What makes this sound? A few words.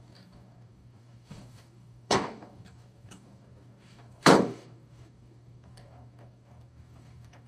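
impact wrench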